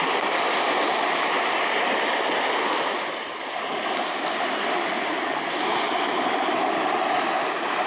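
Small sea waves breaking and washing up on a sandy beach: a steady hiss of surf that dips briefly about three and a half seconds in and then builds again.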